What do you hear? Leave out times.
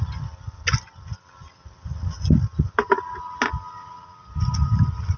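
A plastic bucket and its lid handled by hand: scattered sharp clicks and knocks, with spells of low rumbling handling noise.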